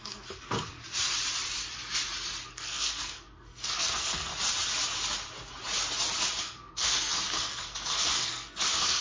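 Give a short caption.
Reynolds Wrap heavy-duty aluminum foil crinkling and rustling in uneven bursts as it is pulled off the roll and pressed over a disposable aluminum pan.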